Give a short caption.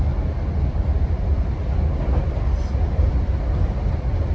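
GO Transit commuter train running at speed, heard from inside the coach: a steady low rumble of wheels on rail.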